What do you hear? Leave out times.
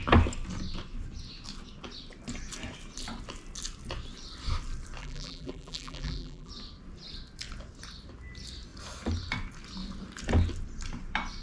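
Two people eating chicken biryani with their hands: close chewing and mouth clicks throughout.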